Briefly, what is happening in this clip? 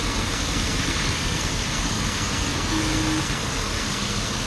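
Truck's diesel engine running steadily with road noise, heard from inside the cab.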